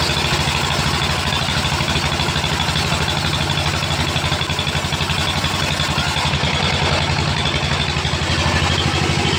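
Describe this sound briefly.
Sawmill bandsaw running steadily while its blade saws lengthwise through a weru log, over the continuous drone of the mill's drive.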